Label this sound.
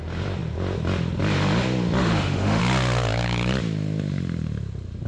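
ATV engine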